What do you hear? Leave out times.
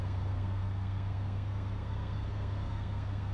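Sterling L7500 vacuum truck's Caterpillar diesel engine running steadily, an even deep hum.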